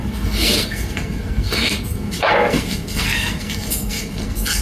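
A handful of short scrapes or swishes, the loudest about two and a half seconds in, over a faint steady hum.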